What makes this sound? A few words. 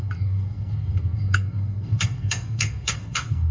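hand tools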